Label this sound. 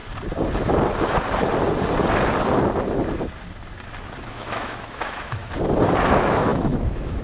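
skis on snow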